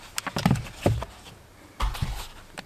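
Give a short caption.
Rummaging inside a car.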